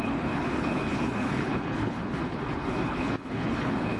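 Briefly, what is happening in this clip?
A ship's diesel engine running close by, a steady low drone.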